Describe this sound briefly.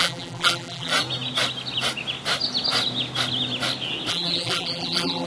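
Kapalabhati (skull-shining) yoga breath.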